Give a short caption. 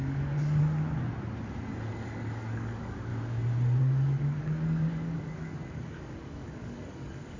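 A road vehicle's engine accelerating past.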